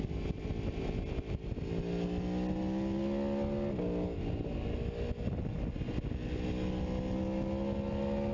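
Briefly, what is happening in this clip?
Aprilia Tuono V4's V4 engine at high revs on track, heard from a camera mounted on the bike.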